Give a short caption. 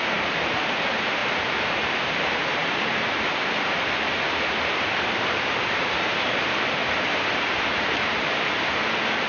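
Steady rain falling, an even hiss of drops with no pauses.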